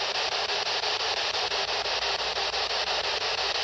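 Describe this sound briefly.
P-SB11 spirit box, a radio scanner sweeping through FM stations, giving a steady hiss of static from its small speaker.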